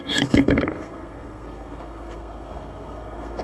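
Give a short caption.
Wooden beehive parts being handled as the hive is opened: irregular scrapes and knocks.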